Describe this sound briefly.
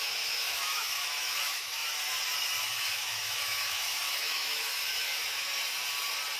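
Handheld electric angle grinder with a sanding disc running against a wooden plank, a steady whine with gritty scraping of wood.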